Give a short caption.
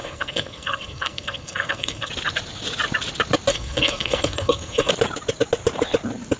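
A machete chopping green, freshly cut neem branches: irregular sharp knocks.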